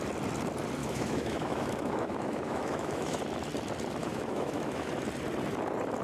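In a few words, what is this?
aircraft engine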